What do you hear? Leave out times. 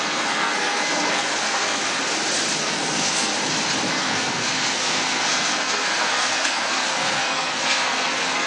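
John Deere 8820 combine running steadily while harvesting soybeans: a dense, even mechanical drone of its diesel engine and threshing machinery, with a few faint clicks in it.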